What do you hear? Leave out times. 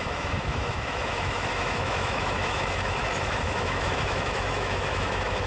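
Diesel engine of a small crawler bulldozer running steadily under load as it pushes soil.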